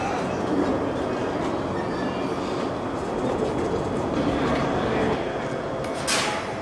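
E231 series electric commuter train standing at the platform, its onboard equipment running steadily, with voices. A short, sharp hiss about six seconds in.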